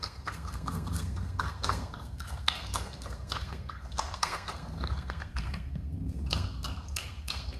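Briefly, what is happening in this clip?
Himalayan marmot chewing tangerine segments, making a fast, continuous run of small clicking and smacking chews.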